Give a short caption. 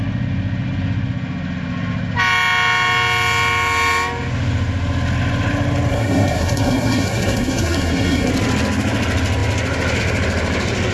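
Four TasRail DQ-class diesel locomotives hauling a freight train, their engine drone growing louder as they approach and pass.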